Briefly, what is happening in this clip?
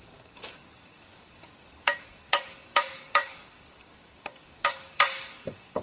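Light taps on an old Briggs & Stratton carburetor to break its float bowl free from a gasket that is sticking.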